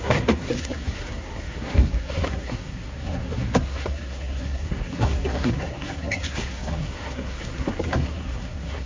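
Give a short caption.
Wind rumbling on the microphone and choppy water lapping against a small fishing boat's hull.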